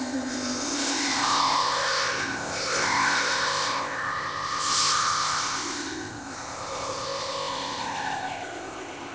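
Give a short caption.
The electric motor and propeller of an RC paramotor in flight, a whine whose pitch follows the throttle.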